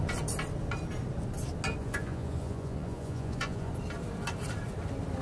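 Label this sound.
spatula on griddle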